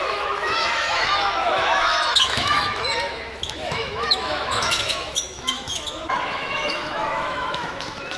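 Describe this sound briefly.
Live sound of a basketball game in a gym: a basketball dribbling and bouncing on the hardwood floor amid players' and spectators' voices and shouts.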